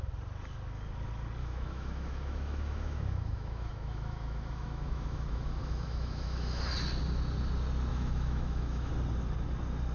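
Motorcycle engine running steadily under way, heard from the rider's seat as a low rumble. About six and a half seconds in, an oncoming vehicle passes with a brief rush.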